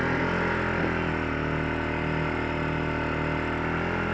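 Honda TRX ATV engine running steadily under a rider on a snowy trail, its pitch rising and falling a little with the throttle.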